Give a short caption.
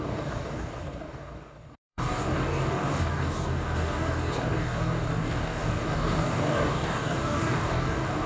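Car engine and road noise heard from inside the cabin while driving, a steady low hum.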